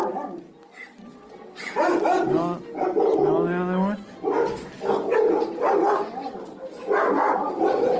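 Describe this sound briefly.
Kenneled shelter dogs barking and yelping, many at once and without a break.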